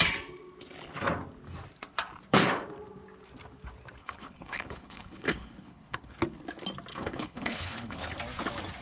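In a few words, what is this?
pouring water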